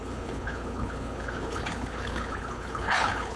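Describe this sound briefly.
Servodyne laboratory mixer running steadily with a motor hum while its impeller stirs about ten gallons of water.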